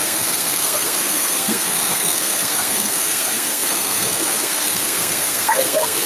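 Shallow river running over rocks and small cascades, a steady rushing. A few short pitched sounds come near the end.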